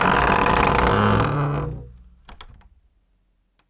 Sound effects > Objects / House appliances
Old cave door (opening side) XY - closing 1
Subject : Door sounds opening/closing Date YMD : 2025 04 22 Location : Gergueil France Hardware : Tascam FR-AV2 and a Rode NT5 microphone in a XY setup. Weather : Processing : Trimmed and Normalized in Audacity. Maybe with a fade in and out? Should be in the metadata if there is.
closing, Dare2025-06A, Door, FR-AV2, hinge, indoor, NT5, oneshot, Rode, Tascam, XY